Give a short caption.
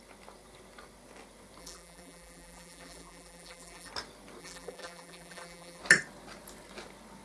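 Fork clinking against a plate during a quiet meal.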